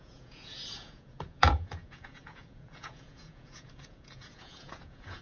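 Pages of a hardcover picture book being handled and turned, with a soft sliding swish of paper about a second in. Soon after comes one thump as the book is lowered onto the wooden table, followed by faint rustles and ticks of the page turning.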